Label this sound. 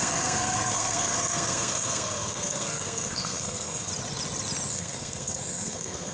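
insect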